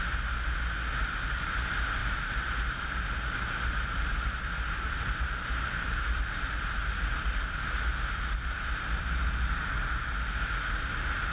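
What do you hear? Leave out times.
Steady wind rush into the camera microphone of a motorcycle cruising at highway speed: a deep rumble with a hissing band above it, unchanging, and no clear engine note.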